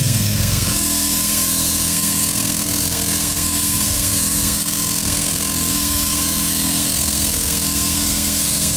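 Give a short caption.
Spray paint hissing steadily and without a break, over a steady low hum, while the engine covers are spray-painted black.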